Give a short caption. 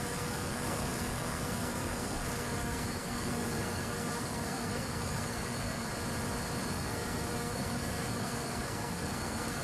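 Steady drone of a small RC plane's electric motor and propeller in flight, heard with hiss over the video link.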